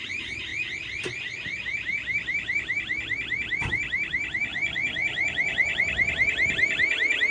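Welding habitat's control-unit alarm sounder going off with a fast, evenly repeating rising chirp, growing a little louder: the habitat's low-pressure alarm, sounding while the pressure inside is let down.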